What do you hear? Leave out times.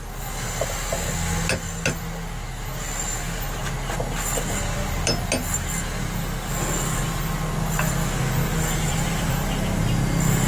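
Hammer striking a steel drift against the circlip in a Bajaj RE front hub, seating it over the new wheel bearing.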